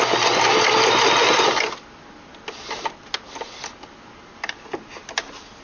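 Baby Lock Maria sewing machine running a quick zigzag in place to stitch a button on, feed dogs lowered, with a steady motor hum under rapid needle strokes; it stops about one and a half seconds in, followed by a few faint clicks.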